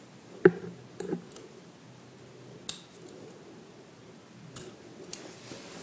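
About half a dozen faint, scattered clicks of a small hand tool against the work surface as polymer clay is cut and shaped. Between them there is near silence.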